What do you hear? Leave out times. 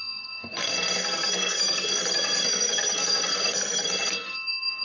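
Stromberg-Carlson wooden wall crank telephone's twin gongs ringing, driven by its hand-cranked magneto.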